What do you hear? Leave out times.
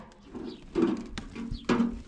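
A series of knocks and clatters.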